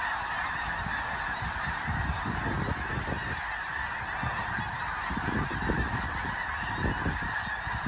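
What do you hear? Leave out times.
A huge flock of snow geese calling overhead: a dense, continuous din of thousands of overlapping honks.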